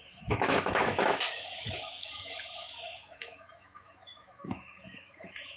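Hands working on a top-loading washing machine: a burst of clattering and rattling about half a second in, then scattered light clicks and knocks.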